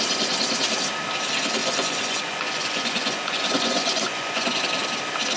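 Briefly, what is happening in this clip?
Paper being rubbed by hand over an inked woodblock to transfer the print: a steady, quick scratchy rubbing.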